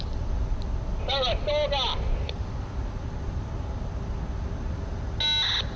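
Railroad scanner radio: a brief snatch of a voice about a second in, then a short steady beep near the end. A low rumble runs underneath.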